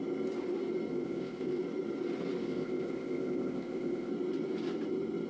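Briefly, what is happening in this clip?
Steady, loud roar of a propane metal-melting furnace burner running, unchanging throughout.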